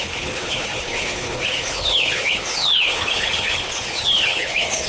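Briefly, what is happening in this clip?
Songbirds singing: sharp down-slurred whistles repeated in small groups throughout.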